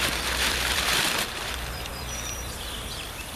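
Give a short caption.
Bare feet treading a wet clay and sand mix on a plastic tarp.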